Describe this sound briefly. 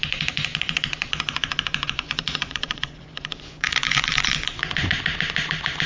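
Custom 7v mechanical keyboard with lubed and filmed Alpaca V2 linear switches, a polycarbonate plate and GMK keycaps, being typed on in bursts of keystrokes with brief pauses.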